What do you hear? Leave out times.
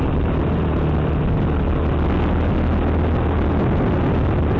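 Motorcycle engine running under heavy wind rush on a riding camera's microphone, loud and constant, with the engine note rising and falling through the bends.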